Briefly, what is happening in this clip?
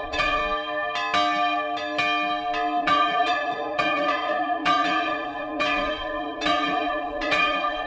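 Church bells swinging and ringing together, heard up close in the belfry: a steady run of overlapping strokes over a sustained hum of ringing tones.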